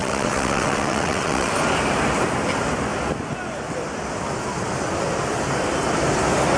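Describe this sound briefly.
Wind buffeting a handheld compact camera's microphone over steady city street noise of traffic and crowds.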